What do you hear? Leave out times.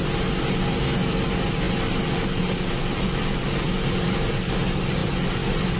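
TRM M6 sugarcane harvester's 200 hp engine and harvesting machinery running steadily under load, heard from the operator's seat. A constant low drone with no breaks or changes.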